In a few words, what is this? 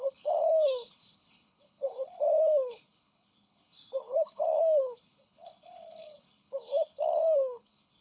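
dove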